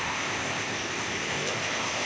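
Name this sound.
bus engine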